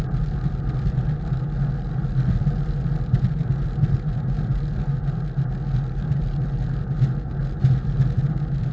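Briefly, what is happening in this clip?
Steady low rumble of wind and tyre noise on a bicycle-mounted camera riding on pavement at speed.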